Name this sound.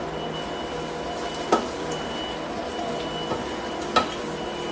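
kitchen tongs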